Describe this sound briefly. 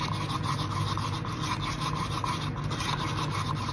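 Wooden stir stick scraping and rubbing steadily around the inside of a paper cup, mixing mica pigment into epoxy resin.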